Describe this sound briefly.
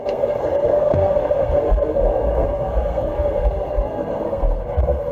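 Underwater pool sound picked up by a submerged camera.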